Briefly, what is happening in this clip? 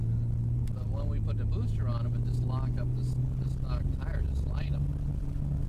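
Turbocharged Buick T-Type V6 engine and road rumble heard inside the moving car.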